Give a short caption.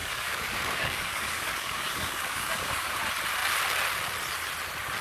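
A moving motor scooter's engine and road noise, with wind rushing over the microphone in uneven low gusts.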